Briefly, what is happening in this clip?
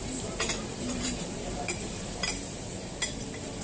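Cutlery and dishes clinking: several sharp clinks of metal utensils against plates, over the steady background din of a restaurant dining room.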